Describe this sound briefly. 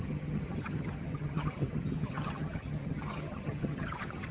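Wind rumbling on the microphone, with light splashing and sloshing of shallow sea water around wading legs.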